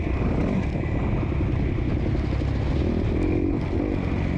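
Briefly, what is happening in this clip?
Motocross dirt bike engine ridden hard around a dirt track, revving up and down again and again as the rider works the throttle.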